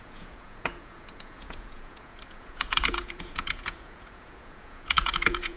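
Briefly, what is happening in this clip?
Typing on a computer keyboard.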